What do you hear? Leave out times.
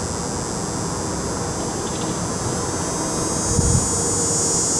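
Cicada buzzing.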